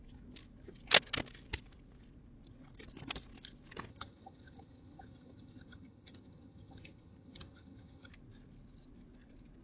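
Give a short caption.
Scattered snips, rustles and sharp clicks of tools and material being handled while a coat is made, with a faint steady hum underneath.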